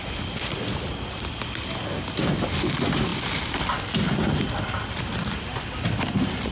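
Cattle pushing through tall grass and brush: rustling stems and leaves, twig snaps and hoof steps, with a few heavier movements about two and three and a half seconds in.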